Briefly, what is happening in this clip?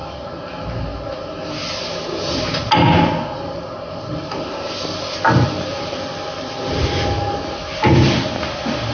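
A 1977 ZREMB passenger lift working: a string of mechanical clicks and clunks over a faint steady hum.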